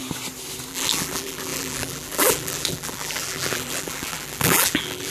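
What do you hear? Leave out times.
Ankle-cuff zipper on a pair of jogger pants being zipped and unzipped in a few short strokes.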